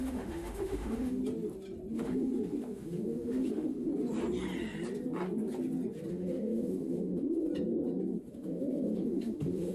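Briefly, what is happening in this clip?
Racing pigeons cooing: many coos overlap in a continuous chorus, with a few light clicks and knocks from handling in the loft.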